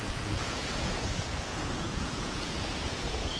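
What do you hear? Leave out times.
Surf washing onto a beach in a steady wash, with wind noise buffeting the microphone.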